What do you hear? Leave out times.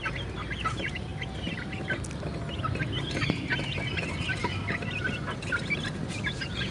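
A small flock of hens clucking and chirping continuously while pecking at grain.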